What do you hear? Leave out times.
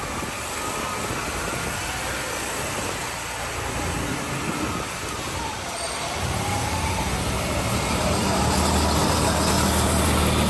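Motor vehicle engines running with street traffic noise.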